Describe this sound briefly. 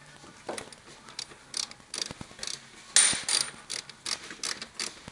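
Socket ratchet clicking in short, irregular runs as 8 mm bolts are loosened.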